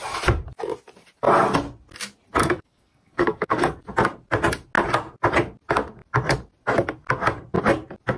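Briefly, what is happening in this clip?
Close-up handling of food storage containers: a glass jar and its bamboo lid clinking and knocking, eggs tapped down into a clear plastic egg tray, and plastic containers clacking.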